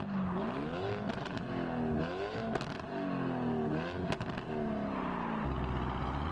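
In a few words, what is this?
car engine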